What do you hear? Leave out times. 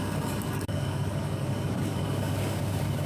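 Water trickling from a garden hose into a basin as greens are washed.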